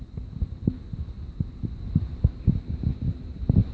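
Irregular low thumps and bumps of handling noise, a few a second with a cluster near the end, over a faint steady high-pitched whine.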